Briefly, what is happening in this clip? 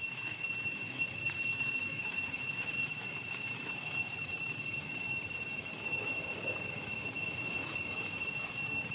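Steady, high-pitched drone of insects, unbroken throughout.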